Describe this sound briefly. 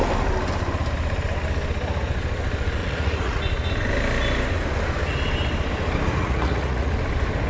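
KTM Adventure motorcycle's single-cylinder engine running near idle with a steady low rumble.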